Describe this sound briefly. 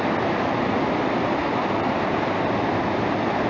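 Aber Falls waterfall and the cascades below it, heard close up as a loud, steady rush of falling water.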